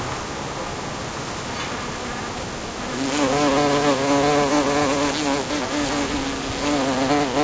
Recording of a single bumblebee outside in a bush.